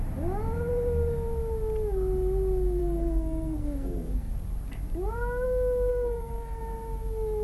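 Domestic cat's drawn-out threat yowl in a standoff with another cat: two long wails of about four seconds each. Each rises quickly and then slides slowly down in pitch. The second starts about halfway through.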